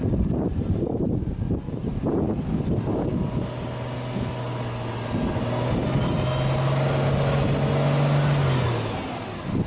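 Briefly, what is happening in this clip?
Subaru Legacy 2.0GT spec B's turbocharged flat-four (boxer) engine free-revving in park.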